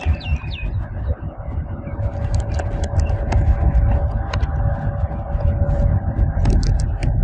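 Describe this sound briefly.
Computer keyboard keystrokes, scattered clicks as a line of code is typed, over a steady low background rumble.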